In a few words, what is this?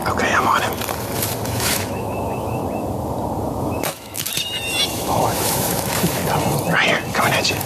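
wild hog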